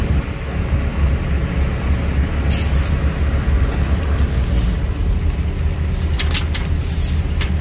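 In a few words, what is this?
diesel engine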